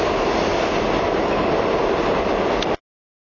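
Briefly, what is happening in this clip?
Subway train running, a steady loud noise of the moving train on its track.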